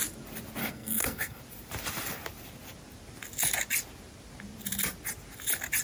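Scissors trimming through the seam allowance of a sewn cotton fabric mask: a handful of faint, separate snips spread out with pauses between them.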